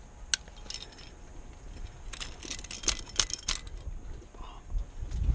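Metal climbing gear clinking: carabiners and protection on a harness rack knocking together, a couple of single clicks and then a quick run of jangling clinks. Low rumbling noise comes in near the end.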